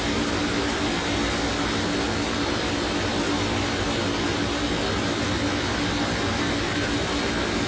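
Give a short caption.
Steady hiss with a low, even hum, unchanging throughout.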